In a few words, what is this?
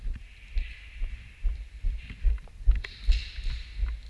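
footsteps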